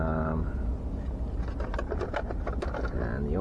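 Quick run of sharp clicks and light knocks from a plastic RC buggy body shell being handled and pressed down onto its chassis, about two to three and a half seconds in, between bits of speech.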